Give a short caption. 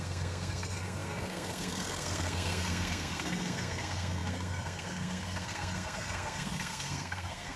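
Rice combine harvester's engine running with a steady low hum, growing louder as the machine works closer through the field.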